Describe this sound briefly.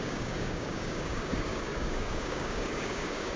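Choppy surf washing against jetty rocks: a steady, even rush of water, with some wind on the microphone.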